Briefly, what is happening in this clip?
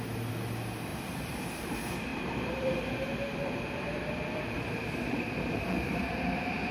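Meitetsu 9100 series electric train (Nippon Sharyo-built, Mitsubishi equipment) pulling away from the platform, its inverter-driven traction motors whining up in pitch as it gathers speed, over the sound of wheels running on the rails.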